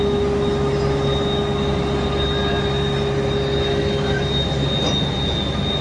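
Steady machinery running: a low hum with a constant mid-pitched tone and a thin, high whine held throughout.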